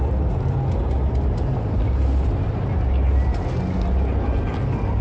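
City street traffic: a steady low rumble of vehicle engines.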